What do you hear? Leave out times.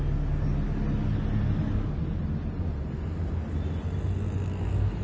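Street traffic: vehicle engines running with a steady low hum, and several brief horn toots.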